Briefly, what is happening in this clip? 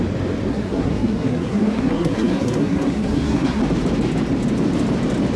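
Norfolk Southern trash train's container flatcars rolling past: a steady rumble of steel wheels on rail with occasional clacks, the cars sounding empty.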